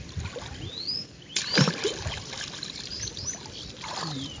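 Water sloshing and splashing around a person standing waist-deep in a river, with a sharper splash about one and a half seconds in.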